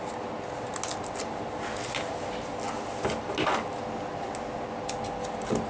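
Small scattered clicks and a brief rustle of paper about three seconds in, from hands handling a sheet of foam adhesive dimensionals and cardstock, over a faint steady hum.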